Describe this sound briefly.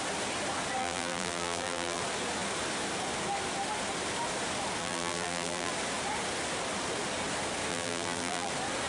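Trümmelbach Falls' glacial meltwater rushing through a narrow rock gorge inside the mountain, a steady, dense roar of falling water echoing off the rock walls.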